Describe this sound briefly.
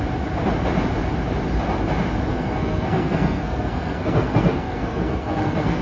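Yokohama Municipal Subway 3000R-series train with Mitsubishi IGBT-VVVF drive, heard from inside the car while running underground.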